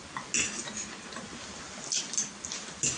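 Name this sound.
fork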